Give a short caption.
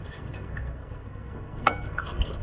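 A wooden spoon stirring a thin, watery spice marinade in a ceramic bowl, with a few knocks and scrapes against the bowl.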